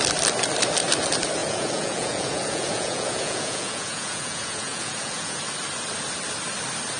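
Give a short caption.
Heavy rain falling steadily on a small tent.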